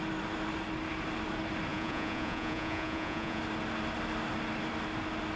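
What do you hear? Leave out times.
Jet ski engine running steadily with a constant hum and a faint high whine, over a steady rushing noise.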